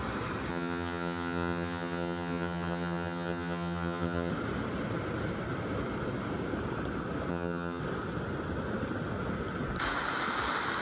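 Water pouring down an artificial rock cascade into a lazy river, a steady rushing splash heard from right beside it. It gets louder and hissier about nine and a half seconds in as the tube passes under the falling water, then cuts off suddenly near the end, leaving scattered clicks and small splashes.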